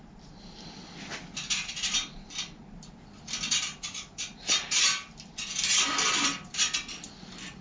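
Small metal parts clicking and clinking irregularly in the fingers: the shift cable and its fixing sleeve for a Torpedo three-speed hub being handled and threaded.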